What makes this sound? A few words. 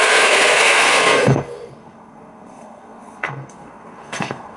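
hair dryer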